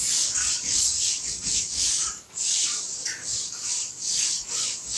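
Handheld whiteboard duster wiping marker writing off a whiteboard: faint, quick back-and-forth rubbing strokes, about two to three a second.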